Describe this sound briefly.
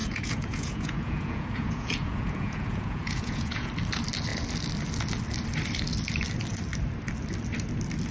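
Crispy fried chicken crust crackling and crunching as pieces are pulled apart by hand: many small, sharp crackles over a low, steady background rumble.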